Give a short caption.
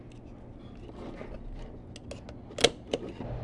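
Small metallic clicks and taps of wire and small steel wrench parts being handled and hung from steel rods over an electrolysis tub, irregular and scattered with a few sharper clicks.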